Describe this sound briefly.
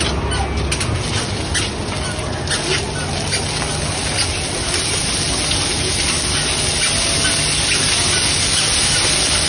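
Rava dosa batter sizzling on a hot iron griddle.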